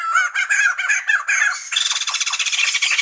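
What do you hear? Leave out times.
Sumatran laughingthrushes calling in a dense run of quick, short notes.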